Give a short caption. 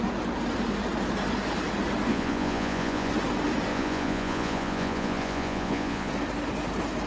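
Diesel-hauled train of Class 37 locomotives and coaches passing.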